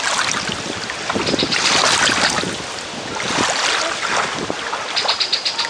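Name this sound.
waves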